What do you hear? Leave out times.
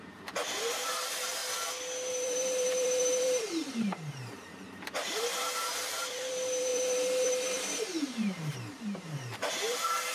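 Sliding mitre saw making repeated crosscuts in boards.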